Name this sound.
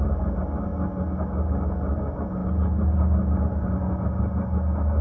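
drone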